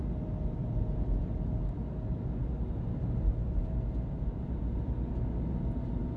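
Steady low rumble of a semi-truck on the move, heard from inside the cab: engine and road noise with a faint steady drone.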